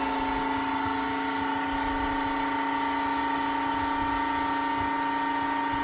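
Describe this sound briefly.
iLife EASINE W100 wet-and-dry cordless vacuum running its self-cleaning cycle in its docking station: a steady motor drone with several held tones.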